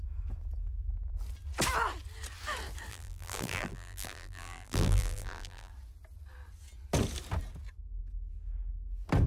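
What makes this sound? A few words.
thud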